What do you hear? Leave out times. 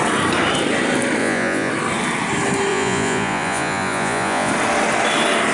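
Steady road traffic noise, an even wash of vehicle sound.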